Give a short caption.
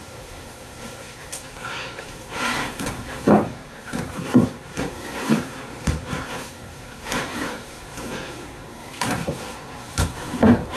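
Wooden spoon and other utensils mashing boiled potatoes in a glass bowl, knocking and scraping against the glass in irregular clicks and knocks.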